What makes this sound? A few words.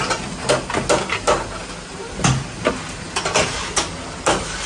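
metal parts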